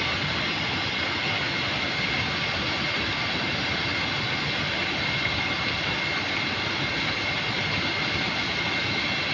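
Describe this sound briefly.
Steady rushing hiss of a water jet spouting from a lake's surface, its spray falling back and splashing on the water, with a thin steady high whine running through it.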